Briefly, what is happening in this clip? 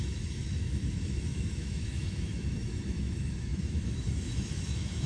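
Loaded freight train of two-bay covered hopper cars rolling steadily past, loud, with a heavy rumble of wheels on rail and a thin high-pitched wheel squeal running over it.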